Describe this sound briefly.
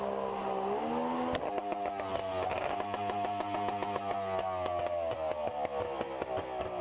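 A 50-horsepower outboard with a jet drive pushing an inflatable boat upriver, running steadily at high revs.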